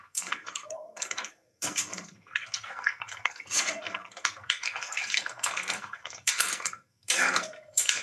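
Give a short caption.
A metal spoon stirring green mussels in a stainless steel pan: the shells make an uneven run of clinks, clatters and scrapes against each other and against the steel, with some sloshing of the broth.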